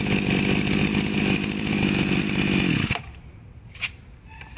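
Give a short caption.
Komatsu 24cc two-stroke brush cutter engine starting.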